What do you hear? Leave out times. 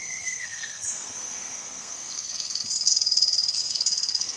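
Forest ambience.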